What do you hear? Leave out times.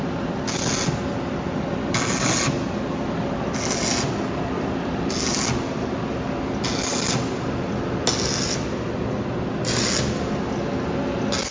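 Electric arc welder laying a series of short tack or stitch welds on a steel ATV frame.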